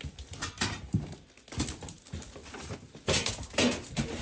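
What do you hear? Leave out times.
Footsteps crunching and scuffing over a debris-strewn floor.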